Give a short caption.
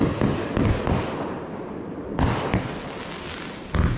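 Consumer aerial fireworks going off in quick succession.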